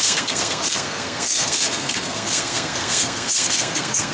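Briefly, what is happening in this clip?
Thin crimped steel wires clicking and scraping against one another as they are threaded by hand into a woven wire mesh, in quick, irregular light ticks.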